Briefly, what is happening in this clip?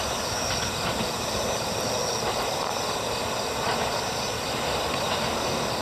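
Insects chirping in a regular pulse over quiet open-air ambience.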